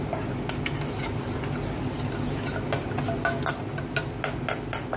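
Metal spoon stirring gelatin into milk in a stainless steel bowl, clinking against the sides in irregular clicks that come faster in the second half, over a steady low hum.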